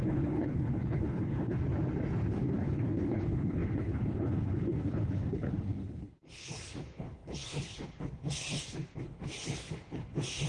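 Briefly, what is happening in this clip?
Goods wagons rolling past at close range with a steady low rumble of wheels on rail.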